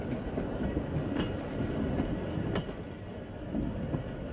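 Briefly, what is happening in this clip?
Narrow-gauge wooden goods wagons rolling slowly past close by, their wheels clattering and knocking over the rail joints.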